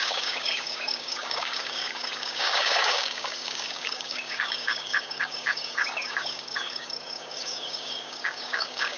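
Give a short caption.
African elephant drinking.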